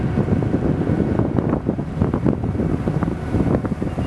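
Wind buffeting the microphone on the bow of a tour boat under way, a loud, gusty low rumble over the boat's running noise.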